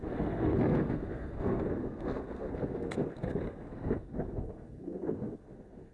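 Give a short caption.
Wind buffeting the microphone of a camera carried aloft on a small remote-controlled aircraft.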